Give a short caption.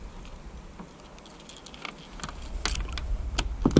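Wind rumbling on the microphone, with scattered clicks and knocks of gear being handled in a fishing kayak.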